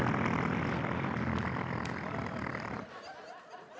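A man's vocal impression of a diesel submarine engine, made close into a handheld microphone: a rough, noisy rumble lasting about three seconds that stops suddenly.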